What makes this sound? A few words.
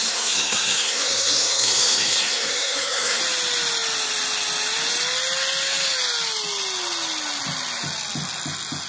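angle grinder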